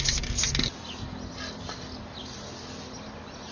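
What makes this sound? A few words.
spray can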